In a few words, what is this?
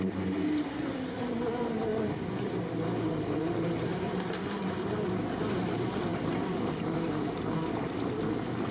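car engine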